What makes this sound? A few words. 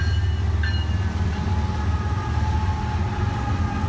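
freight train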